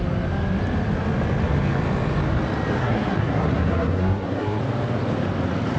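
Steady outdoor city noise like passing road traffic, with a low rumble that drops away about four seconds in.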